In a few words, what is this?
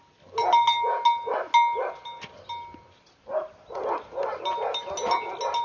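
dog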